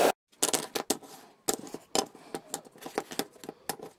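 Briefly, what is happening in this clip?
Laser cutter running as it cuts thin plywood.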